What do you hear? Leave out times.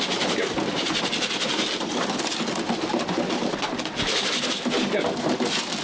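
Racing pigeons cooing in their loft.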